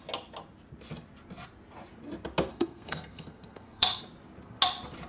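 Plastic rubbing and light knocks as a small internal speaker is pushed into its mount in a Macintosh IIsi's plastic chassis, then two sharp snaps a little under a second apart near the end as it clicks into place.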